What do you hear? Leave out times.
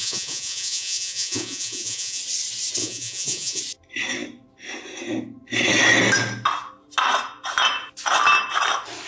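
A brass gas-lamp part rubbed and sanded by hand.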